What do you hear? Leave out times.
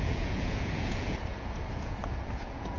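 Steady rumbling wind noise on the microphone.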